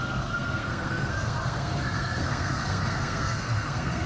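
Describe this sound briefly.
Spinning kiddie airplane ride running: a steady low motor hum under a whine that slowly rises in pitch.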